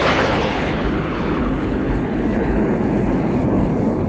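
Fighter jet passing: a rushing engine roar that swells sharply at the start and slowly fades over the next few seconds, with a deep rumble underneath.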